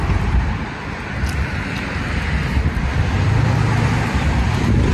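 Outdoor background of road traffic rumble with wind on the microphone; a vehicle swells up in the second half.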